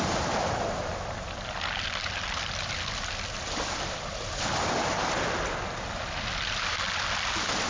Clawing wave action 덕산항 (Deoksan)